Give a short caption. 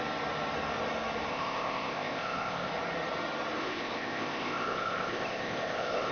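CYBERDYNE CL02 autonomous cleaning robot's vacuum suction running steadily as it drives over the floor, a constant rushing noise with a faint whine on top.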